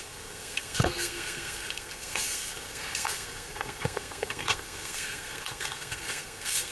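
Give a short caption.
Scattered light clicks and taps of hands handling an opened guitar effects pedal and multimeter test probes.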